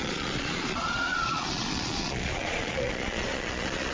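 Steady rush of Rainbow Falls, a large waterfall pouring into its plunge pool. A brief faint call about a second in.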